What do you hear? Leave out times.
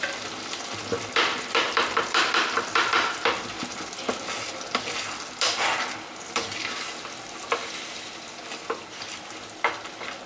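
Menemen of tomatoes, peppers and eggs sizzling in a frying pan on an electric hot plate.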